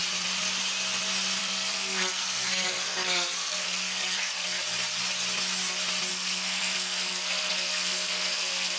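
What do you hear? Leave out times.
Angle grinder with a sanding disc running steadily, a small piece of wood pressed against it for shaping.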